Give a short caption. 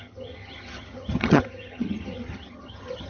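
Birds calling in an orchard.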